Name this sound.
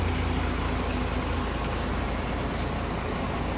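traffic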